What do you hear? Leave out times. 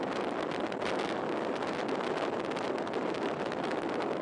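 Steady rushing noise of a car driving on a wet road in rain, heard from inside the cabin, with many faint ticks through it.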